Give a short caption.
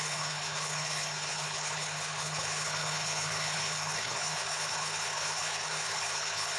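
Bench grinder motor running steadily and driving a flexible-shaft rotary handpiece, whose small bit is grinding and polishing pits out of a Suzuki FZ50's cast aluminium engine side cover.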